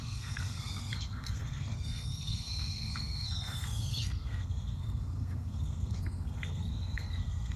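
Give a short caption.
Small birds chirping and twittering on and off, with many soft clicks of a cat crunching dry kibble close by, all quiet over a steady low background rumble.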